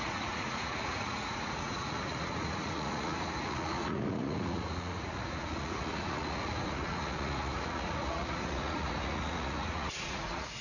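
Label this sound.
workshop machinery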